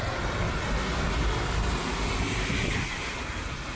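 Street traffic on a wet road: a steady hiss of tyres on wet asphalt over a low engine rumble, swelling about two seconds in as a vehicle passes.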